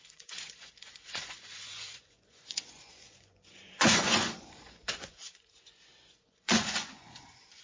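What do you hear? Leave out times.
Thin steel laminations from a welder's transformer core being pulled out of the stack one by one.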